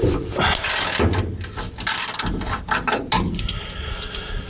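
Socket ratchet wrench clicking in short, irregular bursts, with light metal clinks, as a carrier bearing mount bolt on a driveshaft is loosened.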